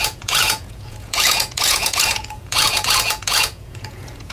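Loop pile tufting gun firing in three short bursts, each under a second, as it punches continuous yarn through the carpet backing in rapid clattering strokes.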